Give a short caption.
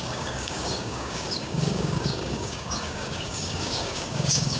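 Domestic cat purring while being stroked.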